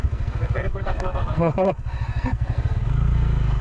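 Dirt bike engine idling with a quick low pulse. About three seconds in, the revs rise a little and it settles into a steadier drone as the bike moves off.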